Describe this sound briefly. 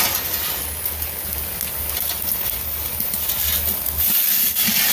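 Metal pizza peel scraping across the oven's stone floor and knocking against the oven mouth as the pizza is lifted out.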